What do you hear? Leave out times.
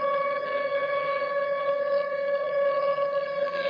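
Civil defence siren sounding.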